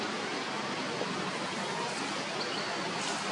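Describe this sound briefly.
Steady outdoor background hiss.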